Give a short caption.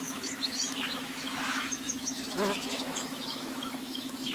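Waterhole ambience around drinking elephants: light splashing and sloshing of water, with scattered bird chirps over a steady low hum.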